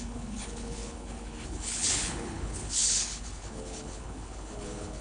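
Marker nib stroking across drawing paper, faint, with two short scratchy strokes about one and a half and three seconds in.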